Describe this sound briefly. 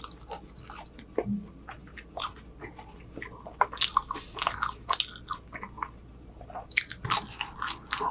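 Close-miked chewing of French fries: wet mouth clicks and crackles in irregular bursts.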